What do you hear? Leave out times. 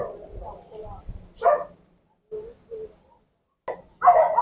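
A dog barking: a few scattered barks.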